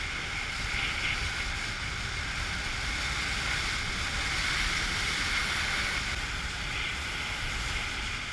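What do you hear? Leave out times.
Skis hissing and scraping over groomed corduroy snow at speed, with wind on the microphone.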